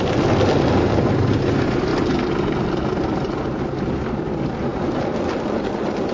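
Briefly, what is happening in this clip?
Automatic car wash heard from inside the car: water jets and spray rushing over the windscreen in a loud, steady wash of noise.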